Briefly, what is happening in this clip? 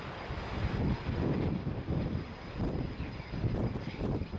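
Eurofighter Typhoon's twin jet engines on the take-off run.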